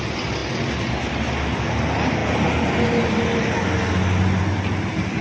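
Diesel engine of a BharatBenz sleeper coach idling close by, a steady low drone that swells a little around the middle and eases off near the end.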